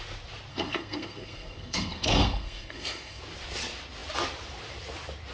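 An interior door closing with a sharp thump about two seconds in, with a few fainter knocks and rustles around it.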